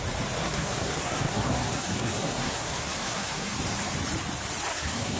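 Wind buffeting the microphone over the steady wash of surf breaking on the beach.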